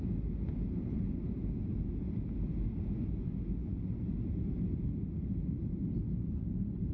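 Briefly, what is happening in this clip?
Steady low rumble of cabin noise inside a Boeing 737-800 on approach, the CFM56 engines and the airflow over the fuselage heard from a window seat.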